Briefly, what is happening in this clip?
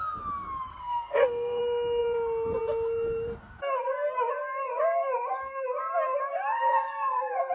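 Dogs howling in long held notes that slide up and down like a siren, in a run of short clips. In places a real emergency-vehicle siren sounds along with the howling.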